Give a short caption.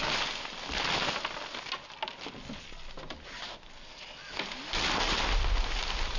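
Nylon tent fabric and groundsheet rustling and flapping as they are unfolded and shaken out, with a few sharp clicks.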